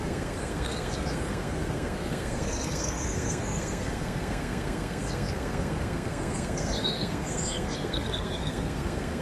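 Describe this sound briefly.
River water flowing steadily over a cobble bed, an even, constant rush. Small birds chirp and sing in short, high calls on and off throughout.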